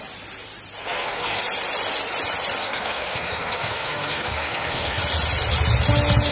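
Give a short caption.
Stream water rushing and splashing down a sloping rock slab in a small cascade.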